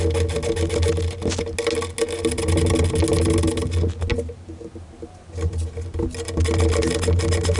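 A small motor-driven tool running with a steady hum and a rapid rattle, stopping for about a second midway and then running again, with sharp metallic clicks over it.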